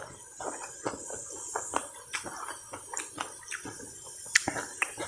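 A person chewing crunchy food: irregular crunches and wet mouth clicks, several a second.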